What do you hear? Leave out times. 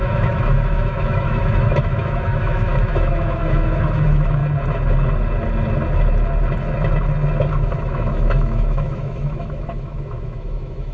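Honda Pioneer 700-4 side-by-side's single-cylinder engine running steadily while driving.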